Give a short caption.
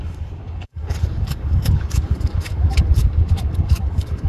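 Small hand trowel digging and scraping in dry, crumbly garden soil.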